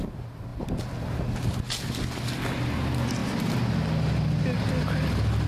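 A car approaching on the street, its engine and tyre rumble growing louder over the last few seconds.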